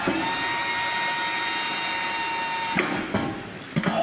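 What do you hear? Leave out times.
Automatic welding-torch cleaning station running its cleaning cycle.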